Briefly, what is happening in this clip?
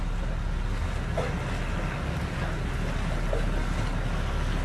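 Steady low rumble of wind and water on open water, heard from aboard a boat.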